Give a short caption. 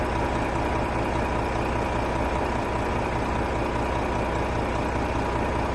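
Renault T 460 truck's diesel engine idling steadily.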